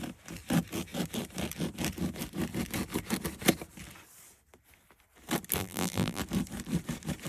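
Knife sawing through a crusty baguette in quick, even back-and-forth strokes, pausing briefly about four and a half seconds in before the next slice.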